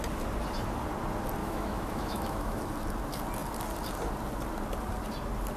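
Outdoor garden ambience: a steady low rush with faint scattered bird calls and light high ticks over it.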